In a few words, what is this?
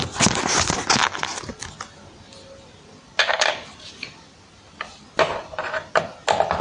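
screwdriver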